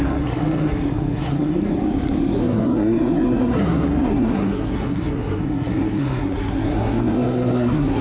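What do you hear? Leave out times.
Small youth dirt bike engines revving up and down again and again as the riders accelerate and ease off on a snowy ice track.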